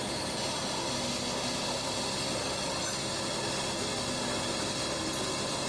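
Costa self-serve coffee machine running as it dispenses a milky coffee into a paper cup: a loud, steady mechanical whir.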